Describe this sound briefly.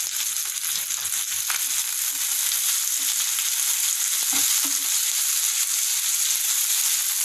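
Sliced onions and tomatoes sizzling in hot oil in a non-stick frying pan as they sauté, with a slotted spatula scraping and tapping against the pan a few times as they are stirred.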